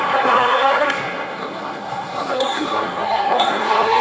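Floorball game sounds: players and bench calling out over the play, knocks of sticks and ball, and two short squeaks of shoes on the court floor about two and a half and three and a half seconds in.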